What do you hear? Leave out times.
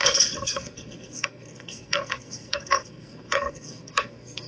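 Light, irregular clicking and scratching of a plastic brush on a stick being worked through a cat's fur.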